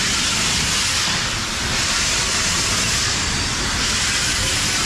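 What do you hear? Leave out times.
LNER B1 4-6-0 steam locomotive Mayflower standing at the platform, blowing off steam in a loud, steady hiss.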